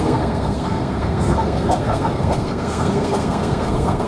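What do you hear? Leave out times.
Steady low drone of a moving intercity coach bus, heard from inside the cabin: engine and road noise, with a few faint knocks and rattles.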